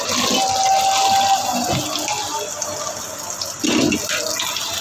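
Wet, cut okra hitting hot ghee in a wok and sizzling with a steady rushing hiss. A brief louder thump about three and a half seconds in.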